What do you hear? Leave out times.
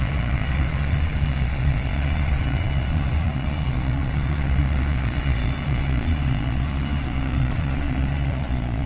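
Krone Big X forage harvester chopping maize, with tractors running alongside: a continuous, steady engine drone with a thin high whine above it.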